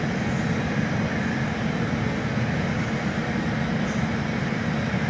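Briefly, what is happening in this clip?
Steady low rumbling background noise, even and unbroken, with a few faint soft ticks now and then.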